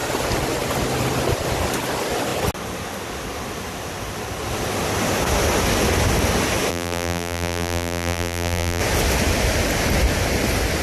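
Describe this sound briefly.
Mountain stream rushing steadily.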